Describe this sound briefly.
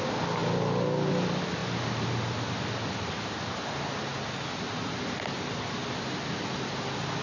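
A vehicle passing by.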